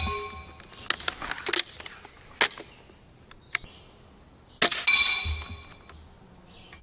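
Two crossbow bolts from an EK Archery Cobra System Adder striking the steel plates of a Texas Star spinner target. Each hit follows the crossbow's sharp release crack by about a quarter second and is a loud clang of steel that rings on with clear tones. The first comes at the very start, the second about four and a half seconds in, with lighter clicks in between.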